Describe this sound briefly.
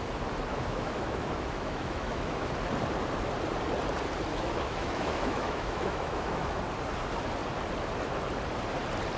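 Steady rushing of the Barron River's water around the rafts, with a few faint splashes now and then.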